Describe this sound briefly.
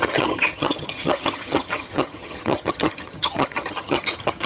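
Close-miked eating of skewered oden from spicy broth: biting and chewing with a steady run of wet mouth clicks and smacks.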